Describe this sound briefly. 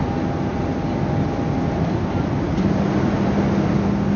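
Steady running noise of a vehicle.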